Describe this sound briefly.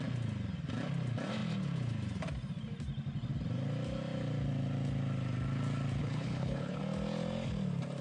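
Voge 500 DS motorcycle's 471 cc parallel-twin engine pulling hard on the road, its note rising and falling repeatedly as the rider accelerates, shifts gear and rides close past.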